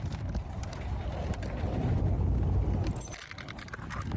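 Loaded wire shopping cart rolling over asphalt: a steady low rumble from the wheels, with many small rattles and clicks from the basket and its contents.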